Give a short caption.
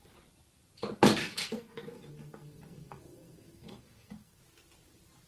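Toddlers handling plastic toys and a plastic basket: a scatter of separate knocks and short clatters.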